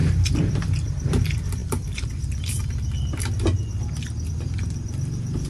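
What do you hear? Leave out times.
A steady low motor hum with scattered light clicks and taps from people eating with their hands at a table, and a faint high insect trill.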